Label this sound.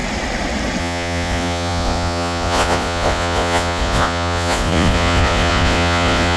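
stream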